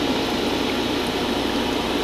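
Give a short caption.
Homemade fog tornado machine running: the fan runs steadily over a churning, bubbling sound from its water-filled fog dish.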